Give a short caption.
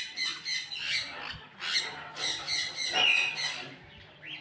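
Aviary parrots, sun conures among them, giving shrill, repeated screeching calls in overlapping bursts.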